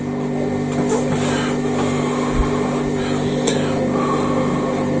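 Steady electrical buzz from a freezer: a hum made of several evenly spaced tones, with faint eating sounds over it.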